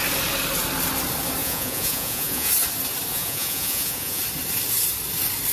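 High-pressure water jet spraying steadily against the underside of a tractor, a constant rushing noise with no breaks.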